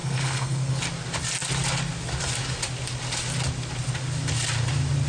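Soft, scattered paper rustles as the thin pages of a Bible are leafed through, over a steady low hum.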